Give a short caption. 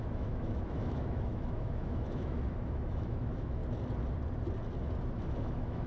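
Steady low rumble of an HGV lorry cruising on a motorway, heard from inside the cab: engine, tyre and wind noise together.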